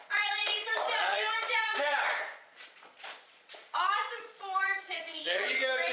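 Young women's high-pitched voices calling out without clear words, in two loud spells, mixed with a run of sharp hand claps.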